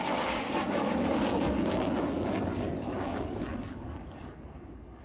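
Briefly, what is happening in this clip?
Saab JAS 39 Gripen fighter jet passing in a display.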